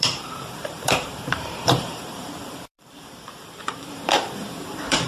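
Slime being pressed and squeezed by hand, trapped air popping out in a string of sharp clicks. Then a snap as the plastic lid is pried off a small tub of slime packed with water beads.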